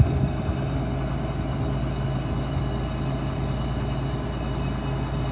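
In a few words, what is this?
combine engine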